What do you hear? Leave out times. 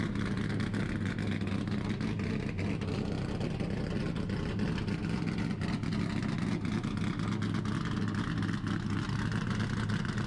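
Carbureted small-block Chevrolet V8 of a 1988 NASCAR Chevrolet Monte Carlo Aerocoupe stock car, running steadily through its race exhaust.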